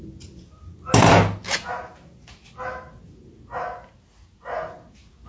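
A dog barking: one loud bark about a second in, then a string of quieter barks about one a second.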